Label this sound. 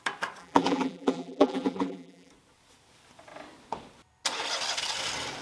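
engine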